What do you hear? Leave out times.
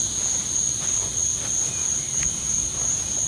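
Insect chorus holding one steady high pitch throughout, with a couple of faint clicks.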